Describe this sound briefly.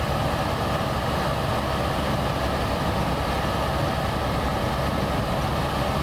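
Helicopter engine and rotor heard from inside the cabin in flight: a loud, steady drone with several held tones.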